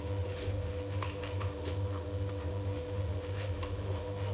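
People chewing mouthfuls of sushi rolls close to the microphone: soft, irregular wet clicks and smacks, over a steady low hum.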